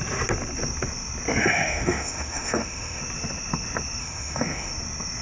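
A steady high trill of crickets, with scattered small clicks and taps from handling the license plate bulbs and sockets. The loudest click comes about half a second in.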